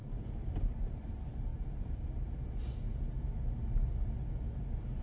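Steady low rumble of a car driving on a snow-covered road: engine and tyre noise heard inside the cabin.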